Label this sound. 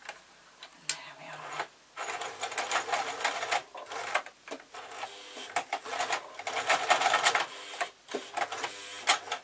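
sewing machine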